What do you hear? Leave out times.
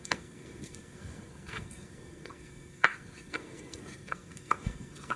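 Light taps and clicks of plaster mold halves being fitted together and handled on a work table.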